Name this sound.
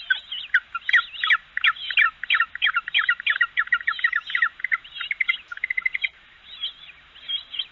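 bird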